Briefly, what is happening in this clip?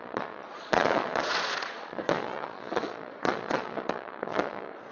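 Fireworks display.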